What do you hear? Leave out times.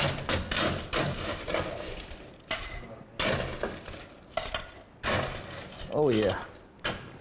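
Crushed ice being scooped and packed into a glass: a run of rapid crunching, clinking clatters of ice against the scoop and glass.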